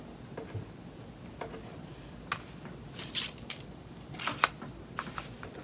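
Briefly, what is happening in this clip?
Graphite pencil drawing on paper: faint, irregular short scratching strokes of the lead.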